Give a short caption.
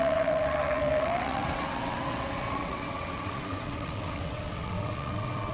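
2006 E-One Typhoon fire engine running Code 3. Its Federal Signal EQ2B siren slides down in pitch.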